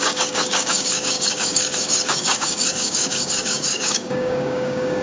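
Hand wire brush scrubbing the blackened weld bead on a freshly MIG-welded 3 mm stainless steel plate, in rapid back-and-forth scraping strokes that clean off the discolouration. The brushing stops about four seconds in.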